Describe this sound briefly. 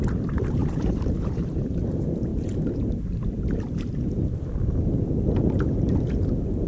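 Wind buffeting the microphone in a heavy, rough rumble, with many short splashes of water against a kayak low on the sea.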